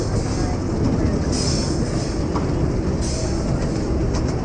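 Miniature ride-on train rolling along its track, heard from aboard: a steady rumble and clatter of small wheels on the rails.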